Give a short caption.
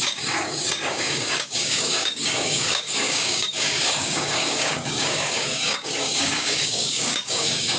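Hammer blows on a bar held against a jaw coupling hub, driving the hub onto an electric motor's shaft: many sharp taps at an uneven pace over a steady hiss.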